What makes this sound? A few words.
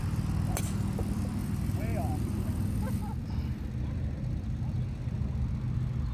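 golf club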